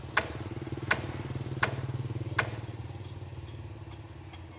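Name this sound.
hammer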